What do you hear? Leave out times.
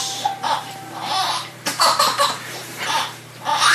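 Baby laughing in a string of short bursts.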